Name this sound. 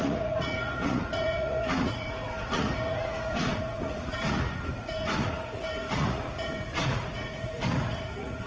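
steam locomotive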